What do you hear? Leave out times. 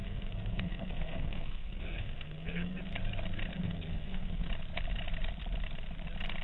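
Four-wheel drive's engine heard from inside the cab, revving up and down as it is driven through mud, over a constant low rumble with knocks and rattles from the bouncing cab.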